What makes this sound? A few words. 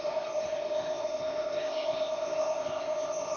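commentator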